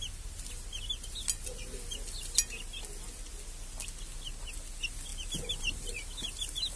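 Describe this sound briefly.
Chicks peeping in quick runs of short, falling chirps, with a hen giving occasional low clucks.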